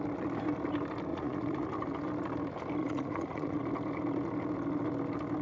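A steady mechanical whirring hum held at one pitch throughout, with a few faint clicks.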